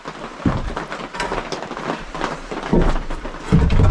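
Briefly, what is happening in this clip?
Hand-tool work in packed earth and wood: irregular knocks, thuds and scrapes as clods and chunks are struck and moved.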